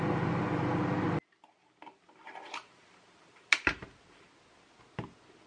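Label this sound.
kitchen appliance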